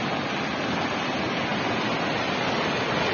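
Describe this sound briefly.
Muddy floodwater of a swollen river rushing turbulently over and past a concrete causeway.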